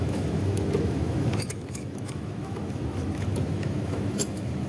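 Irregular metallic clicks and clinks of a socket wrench working a nut as the feed pump of a PE inline diesel injection pump is unbolted, over a steady low hum.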